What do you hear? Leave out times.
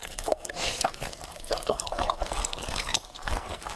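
Rottweiler chewing and biting raw chicken, a dense, continuous run of wet smacking and chewing clicks.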